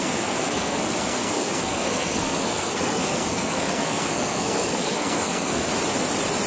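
Shallow rocky mountain stream rushing steadily over and between boulders in small cascades.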